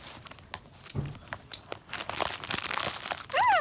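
Scattered small crinkles and clicks of a candy packet being handled while gummy candies are chewed. Near the end a child gives a short hummed 'mmm' that falls in pitch.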